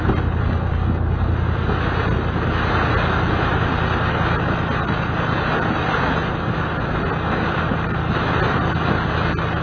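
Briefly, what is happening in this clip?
Steady driving noise inside a moving vehicle's cabin: a low rumble of engine and tyres on the road.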